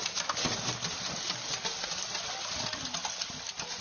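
Many large fish thrashing and splashing in a net crowded at the water's surface: a dense, irregular run of splashes and slaps.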